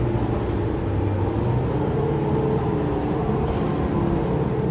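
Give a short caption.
Mercedes-Benz Citaro city bus's OM906hLA diesel engine running under way, heard from inside the passenger cabin.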